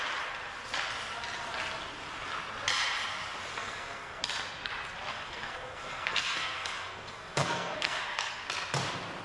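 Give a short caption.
Hockey skate blades scraping and carving on ice.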